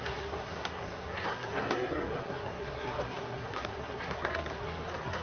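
Table tennis rally on an outdoor concrete table: the ball's light clicks off the paddles and table come in an irregular back-and-forth. A low background rumble runs underneath, and a faint voice is heard about two seconds in.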